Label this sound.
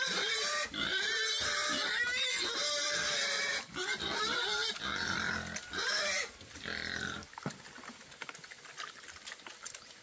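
pig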